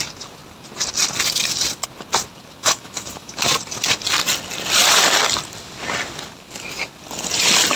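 Broccoli plants being pulled up and handled: faint rustling of leaves and stalks with scattered snaps and crackles, and a louder tearing rustle about four and a half seconds in.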